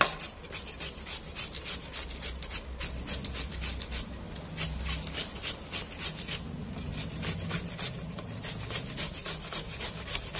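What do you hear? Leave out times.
Onion being grated on a metal grater: quick, repeated rasping strokes, faint.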